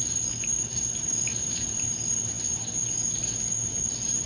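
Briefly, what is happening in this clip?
Crickets chirring steadily in one unbroken high-pitched trill, with faint scattered ticks.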